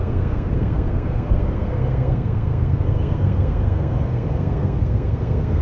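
Honda Beat scooter's small single-cylinder engine running steadily at low speed, mixed with road and traffic noise from the slow-moving motorcycles and cars around it.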